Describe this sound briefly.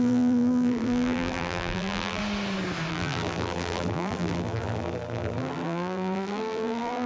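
Ford Escort Mk II rally car's engine revving hard.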